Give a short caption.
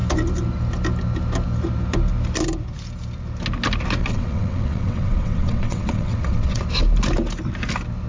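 Pliers and wires clicking and clinking as hands work in a heat pump's control compartment: irregular sharp metallic ticks and light rattles, over a steady low machine hum.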